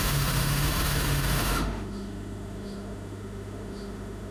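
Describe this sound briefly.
Industrial sewing machine stitching a shirt collar in four short runs.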